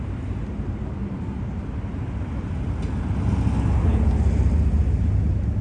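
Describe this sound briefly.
Busy city street ambience with steady traffic rumble.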